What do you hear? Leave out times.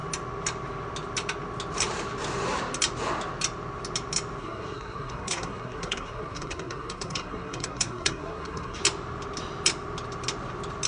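Hand tools clicking, ticking and clinking on metal while a new front shock absorber is fastened into a Toyota Hilux's wheel well, over a steady hum.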